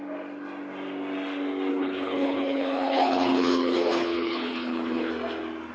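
Piper Seneca's twin Continental TSIO-360 engines and propellers passing low overhead: a steady drone that swells to its loudest about halfway through and drops in pitch as the aircraft goes by, then eases off.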